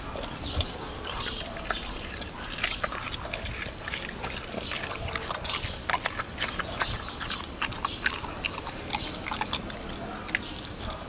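Doberman eating raw meat from a stainless steel bowl: wet chewing and licking, with many small irregular clicks and crunches.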